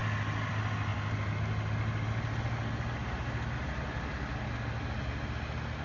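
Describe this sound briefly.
Diesel farm tractor engines working under load while pulling ploughs through a field.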